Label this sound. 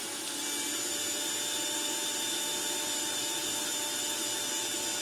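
blender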